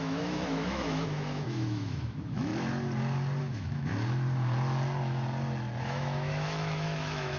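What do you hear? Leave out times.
Limited Late Model dirt race car's V8 engine running hard as the car laps the track, its pitch climbing and falling away over and over as it speeds up and backs off.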